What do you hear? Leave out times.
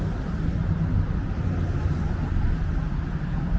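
Road traffic: cars driving past on a wet road, a steady mix of engine sound and tyre hiss.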